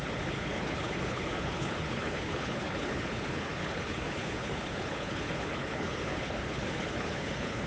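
Steady low rumble of idling diesel truck engines, unchanging throughout.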